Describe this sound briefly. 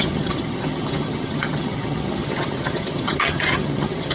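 Irregular small clicks and taps of a screwdriver working the mounting screws of a receiver's output transistors against the heatsink, over a steady low hum.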